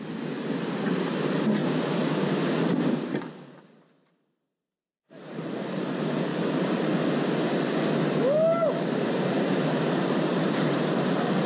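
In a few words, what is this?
river rapids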